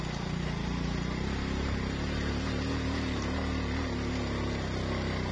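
Motorbike engine running steadily as it rides along a dirt track, with a low, even drone; its pitch wavers slightly about halfway through.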